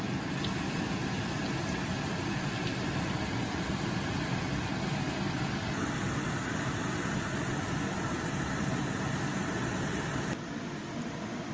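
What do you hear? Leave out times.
Shredded taro balls deep-frying in hot grapeseed oil in a wok: a steady sizzle with a few small pops, over a constant mechanical hum.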